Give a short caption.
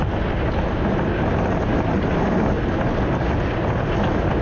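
Wind rushing over the microphone and tyre rumble on asphalt as an unpowered soapbox cart rolls downhill at 40 to 50 km/h, a loud steady noise.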